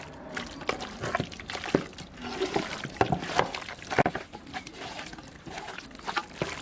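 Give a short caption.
Marinated chicken pieces being squeezed and turned by hand in an aluminium pot of oily spice and curd marinade: irregular wet squelches and slaps.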